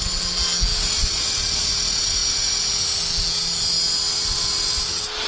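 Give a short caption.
Angle grinder with a thin cutoff disc running and cutting through the metal outer casing of a parking-brake cable, leaving the inner cable intact. The motor's steady whine sits under a loud grinding hiss that eases briefly a few times as the disc comes off the work.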